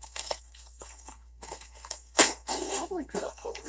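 Cardboard shipping box being handled and pulled open: scattered short scrapes and rustles of cardboard, with one loud, sharp noise a little over halfway through.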